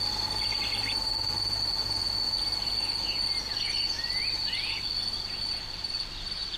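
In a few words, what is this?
bird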